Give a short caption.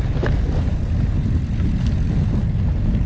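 Wind rumbling on the microphone and the tyres of a loaded mountain bike rolling over gravel and dirt, with scattered sharp clicks and rattles from stones and the bike.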